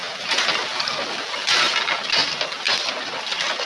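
Bolo blade chopping bamboo: about five sharp cracking strikes, irregularly spaced, with a longer pause after the first.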